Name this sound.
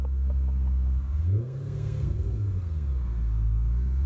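car engine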